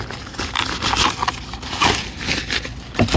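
Handling noise: a drawstring pouch and small gear being rustled, with scattered light clicks and a couple of sharper knocks about three seconds in.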